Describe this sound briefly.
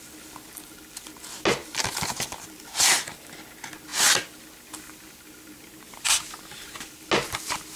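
Hands handling and opening a plastic Blu-ray case and its cardboard slipcover: intermittent rustling and scraping with several sharp plastic clicks.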